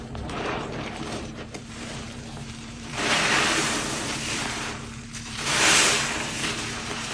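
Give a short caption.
Soapy cellulose sponge squeezed and kneaded in rubber-gloved hands in a basin of sudsy water.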